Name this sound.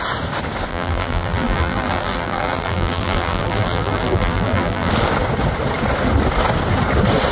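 skiing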